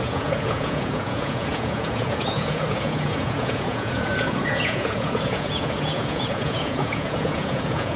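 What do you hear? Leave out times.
Steady rush of running water.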